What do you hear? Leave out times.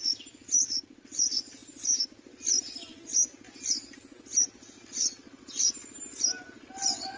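Bulbul nestlings begging.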